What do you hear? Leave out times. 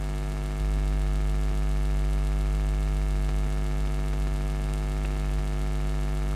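Steady electrical mains hum.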